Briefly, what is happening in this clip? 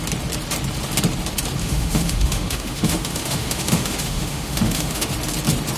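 Hail and heavy rain pelting the roof and windshield of a van, heard from inside the cabin: a dense, irregular patter of sharp taps over a steady hiss, with a low hum from the van underneath.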